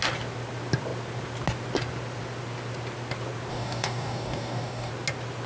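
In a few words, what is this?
hobby knife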